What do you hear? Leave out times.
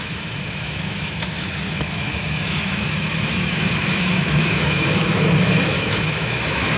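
Wire-mesh cage traps rattling and clinking as they are handled and set.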